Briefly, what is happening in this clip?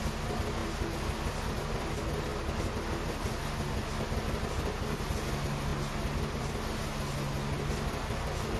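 Large vertical band sawmill cutting a slab lengthwise from a big hardwood log: steady, loud machine and blade noise with a low hum underneath, without a break.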